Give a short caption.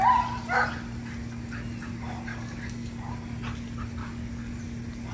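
A dog barking in short yips.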